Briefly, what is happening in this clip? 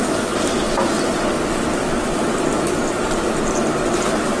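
Grease fire in a Recteq RT-B380 Bullseye pellet grill: burning fat crackling and sizzling as open flames lick over the steaks.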